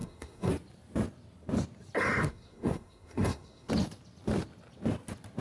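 Marching troop's feet stamping in step, short crunching strokes at about two a second, with one louder, longer stroke a little over one and a half seconds in.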